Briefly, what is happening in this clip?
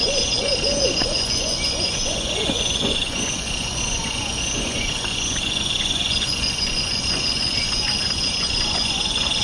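Night insects such as crickets chirping in a steady repeating pattern.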